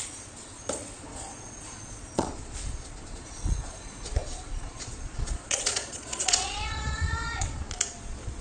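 Scattered clicks and knocks of a standing fan's wire guard and plastic hub being handled and fitted over the motor shaft. About two-thirds in, a short pitched cry of about a second rises slightly and falls away.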